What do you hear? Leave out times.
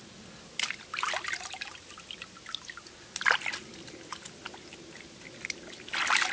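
Water splashing and dripping as a spongy mushroom is dipped and squeezed out in a stone water trough.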